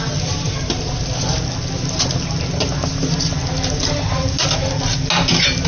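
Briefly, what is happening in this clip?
Soup simmering in a stainless steel pot on a gas burner: a steady bubbling hiss.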